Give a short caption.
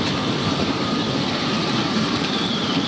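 Kiddie ride cars rolling around a small circular steel track: a steady rumble and clatter of wheels on rail.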